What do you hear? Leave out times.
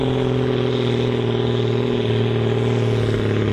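John Deere 4240S tractor's diesel engine running hard under load while pulling a sled.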